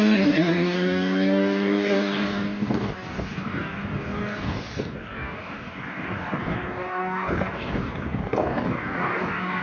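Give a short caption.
A rally car accelerates hard out of a hairpin, its engine note climbing and wavering through the gear changes before fading.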